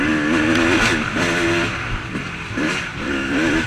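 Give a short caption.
Dirt bike engine revving up and down with the throttle, heard from a helmet camera. A few sharp knocks break in.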